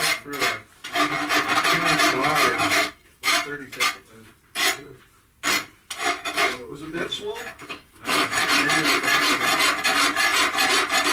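Rasp filing a hot steel bar clamped in a leg vise: gritty scraping strokes, several short ones and two long runs of back-and-forth rasping. Hot steel is cut in both directions of the stroke.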